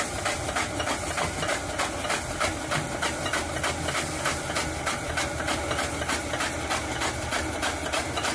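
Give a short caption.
Chaff cutter's flywheel blades chopping straw as it is fed in.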